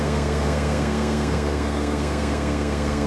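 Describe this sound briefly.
Light aircraft's engine and propeller droning steadily at a constant pitch, heard from inside the cabin.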